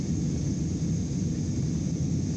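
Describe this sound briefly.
Airliner cabin noise during the climb: a steady low rumble of the engines and rushing air, with a thin high whine above it.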